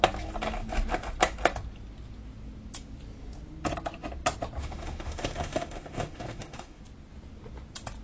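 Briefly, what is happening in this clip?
Light, scattered clicks and clatter of a Toshiba Satellite C660 laptop keyboard's keys and plastic as gloved hands press on and work the keyboard loose from the case.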